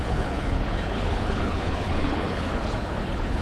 Nightlife in front of Cafè a Brasileira, 2am